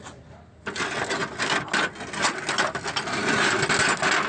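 A wrench working on the 12 mm water pump bolts: a rapid, irregular run of metallic clicks and scraping. It starts about a second in and stops abruptly near the end.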